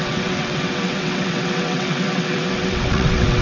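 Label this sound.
river water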